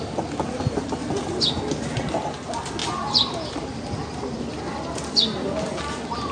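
A bird repeating a short, high, falling call about every two seconds, faint, over soft outdoor background noise.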